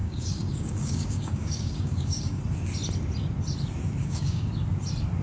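Small birds chirping, many short high calls repeating throughout, over a low steady background noise.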